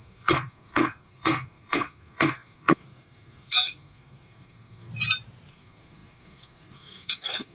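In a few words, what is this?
mallet and chisel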